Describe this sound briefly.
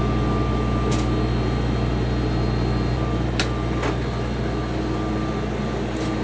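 Steady hum of the space station's cabin ventilation fans and equipment, several fixed tones over a low rumble.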